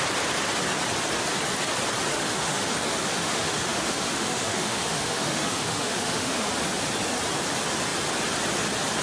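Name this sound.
stream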